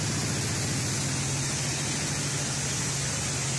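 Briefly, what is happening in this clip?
Diesel engine running a wood-crushing sawdust machine: a steady engine drone with the noisy rush of the crusher grinding wood into sawdust.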